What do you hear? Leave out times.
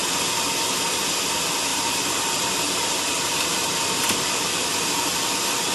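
Band sawmill machinery running steadily: an even hiss with a faint steady hum.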